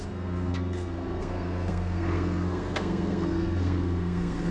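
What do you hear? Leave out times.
A car engine running steadily at idle, its hum wavering slightly in pitch, with a few light clicks.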